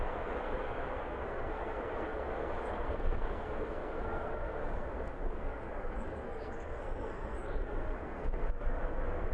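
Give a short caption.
China Southern Airbus A380-841 taxiing, its four Rolls-Royce Trent 900 turbofans running at idle thrust: a steady rush of jet engine noise over a low rumble.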